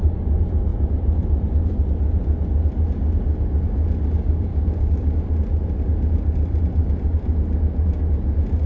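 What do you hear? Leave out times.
Steady low rumble of a ship's engine running while the vessel is underway, heard on the open deck.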